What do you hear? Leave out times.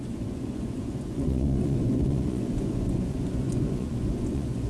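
Thunder rumbling low and rolling.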